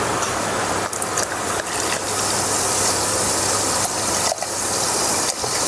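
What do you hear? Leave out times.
Sparkling makgeolli being poured into a large glass: a steady fizzing hiss, briefly interrupted a few times.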